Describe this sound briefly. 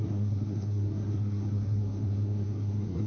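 Cabin noise of a Bombardier Dash 8 Q400 turboprop airliner during its landing, heard beside the wing: a steady, loud propeller and engine drone with a deep low hum.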